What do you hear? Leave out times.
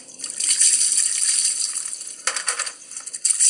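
Water poured from a plastic basin splashing over a dog being bathed: several short splashes.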